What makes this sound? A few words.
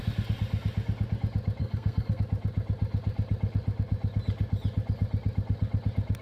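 motorcycle engine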